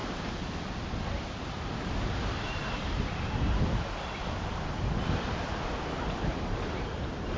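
Wind buffeting the microphone: a gusty low rumble that swells about three and a half seconds in, with a few faint high chirps above it.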